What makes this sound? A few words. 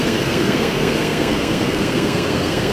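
stream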